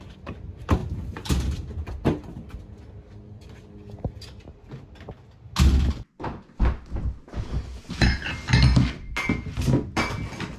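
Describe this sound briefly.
Footsteps and small knocks.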